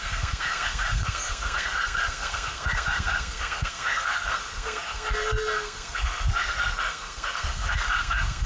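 A flock of birds calling continuously in a dense chorus of overlapping, harsh honking calls, with one brief whistled note about five seconds in and frequent low thuds underneath.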